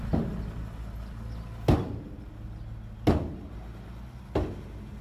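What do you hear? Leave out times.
Heavy diesel engines of a bulldozer and dump truck running steadily.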